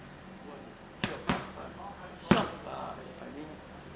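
Three sharp smacks of boxing-gloved punches landing on focus mitts: two in quick succession a little over a second in, then a louder one about a second later, with a faint voice between.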